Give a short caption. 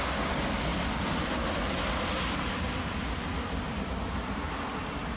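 Boeing 777-200ER's GE90 jet engines during the landing rollout.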